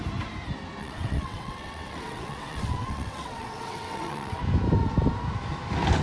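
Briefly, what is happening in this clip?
McNeilus ZR automated side-loader garbage truck on a Crane Carrier LET2 chassis pulling slowly forward, engine running with rising and wavering whines.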